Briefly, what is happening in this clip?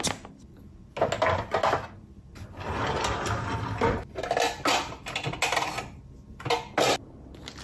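Household handling sounds: scattered clicks and knocks of containers and lids.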